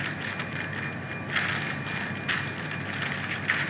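A paper sheet crinkling and rustling as it is rolled around a filled roll and pressed down by hand, in short bursts about once a second.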